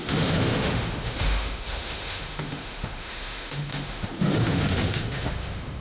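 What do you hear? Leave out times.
Dongyang Elevator DY20 passenger lift: a button click.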